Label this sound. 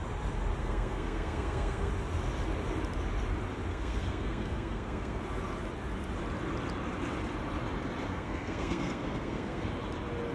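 vehicle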